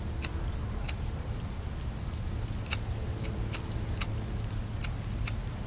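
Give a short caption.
A cigarette lighter being struck again and again: a dozen or so sharp, irregular clicks over a steady low rumble.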